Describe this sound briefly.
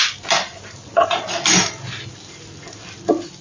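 A few short rustles and knocks, the handling of the paper that a paratha is being wrapped in, over the faint sizzle of an egg omelette frying in oil in a pan.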